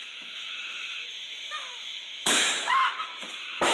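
Two loud firework bangs just over a second apart, each dying away with a short echo.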